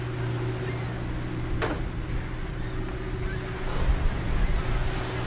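Steady low mechanical hum of a running engine at the dock, with a single sharp click about one and a half seconds in and irregular low rumbling in the second half.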